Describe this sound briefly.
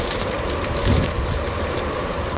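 Kona Dew Plus commuter bicycle riding over city pavement: steady tyre and wind noise with the bike rattling and clicking.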